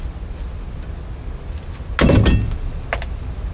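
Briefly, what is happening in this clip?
Light metallic clicks and clinks from hand work on a truck's steering column and ignition-switch mechanism.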